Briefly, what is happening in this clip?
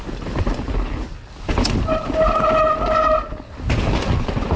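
Mountain bike descending a trail, with rough rattle and tyre noise from the ride.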